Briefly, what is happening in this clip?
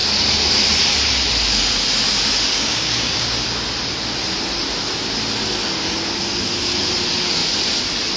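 Street traffic on a wet road: a steady hiss of tyres on wet pavement with engines running low underneath, swelling as cars pass close.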